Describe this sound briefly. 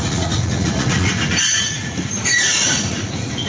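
Railroad tank cars of a slow freight train rolling past, their steel wheels running on the rails.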